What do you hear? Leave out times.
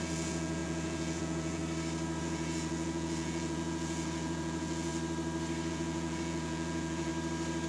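Electric drive motor of a Holzmann HOB 400V running at a steady speed with an even, pitched hum.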